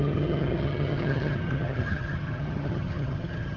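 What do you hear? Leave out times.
Onboard sound of a motorcycle ridden on the road: its engine running under a constant low rumble of wind and road noise. The engine note rises and falls as the bike slows and picks up speed again.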